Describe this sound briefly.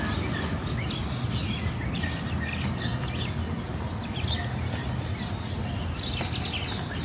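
Street ambience: small birds chirping in many short calls over a steady low background rumble.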